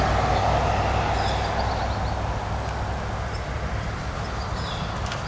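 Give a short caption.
Diesel freight locomotives running at a distance.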